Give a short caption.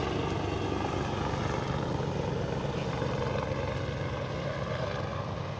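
Helicopter flying at a distance, its rotor and engine a steady drone with a low hum.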